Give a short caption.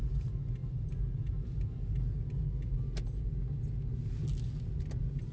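Steady low rumble of a car's engine and tyres on the road while driving, heard from inside the cabin.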